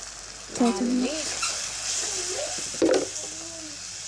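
Onion-tomato masala sizzling in hot oil in a pan while a wooden spatula stirs it, with a sharp knock of the spatula on the pan about three seconds in.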